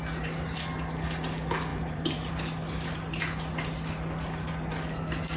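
Room tone: a steady low hum with scattered faint clicks and taps.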